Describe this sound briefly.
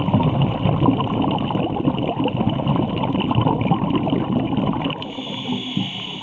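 Underwater sound of a diver breathing through a scuba regulator: a short hiss on each inhale.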